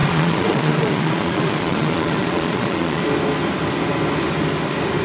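Interior running noise of a NAW trolleybus driving along a wet street: a steady whirring hum with an even haze of road noise. A low humming tone dies away in the first second or two.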